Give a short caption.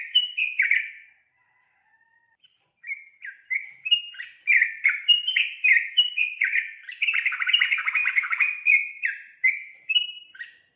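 Caged female yellow-vented bulbul (trucukan) singing: two bouts of rapid, chattering phrases of short notes.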